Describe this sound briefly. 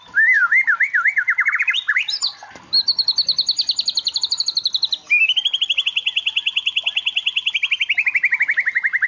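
White-rumped shama giving its 'kretekan' rattle, the agitated call used to provoke other shamas.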